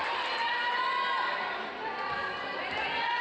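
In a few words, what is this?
volleyball crowd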